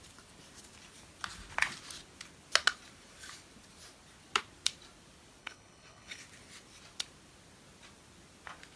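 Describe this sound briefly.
Coiled USB cable and packaging being handled: mostly quiet, with a scattering of small clicks and taps.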